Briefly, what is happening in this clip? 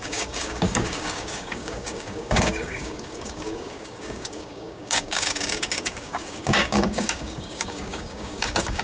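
Handling noise from working on a foam radio-controlled airplane on a wooden table: scattered knocks, taps and rustles as the foam airframe and tools are moved about.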